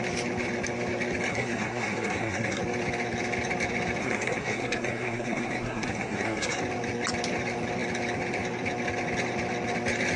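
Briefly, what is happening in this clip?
A steady machine hum and whir, with several tones held level throughout.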